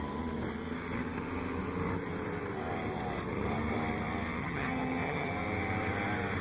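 Several NSU Quickly mopeds' small 49 cc two-stroke single-cylinder engines running together at racing speed, their pitches rising and falling as the riders open and close the throttle.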